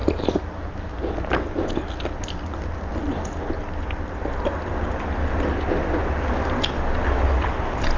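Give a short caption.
Close-miked eating of spicy pork noodle soup: thin rice noodles slurped with broth, chewing, and chopsticks and a metal spoon clicking against the ceramic bowl, over a low steady hum.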